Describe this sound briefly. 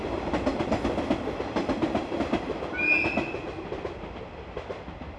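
KiHa 110 series diesel railcar train passing.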